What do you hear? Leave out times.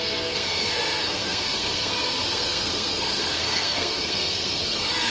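Spindle moulder and workshop dust extractor running together: a loud, steady machine noise with a strong high hiss over a low hum.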